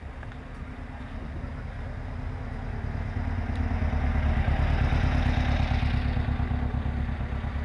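A vehicle engine running at a steady speed, growing louder to a peak about halfway through and then fading.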